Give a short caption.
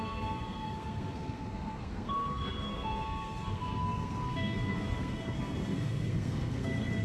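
Low, steady rumble of an approaching KRL Commuter Line electric train, with a run of steady high tones stepping from pitch to pitch over it.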